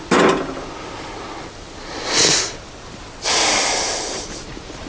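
A sharp knock, then a person sniffing and letting out a long, breathy exhale that starts suddenly and trails off.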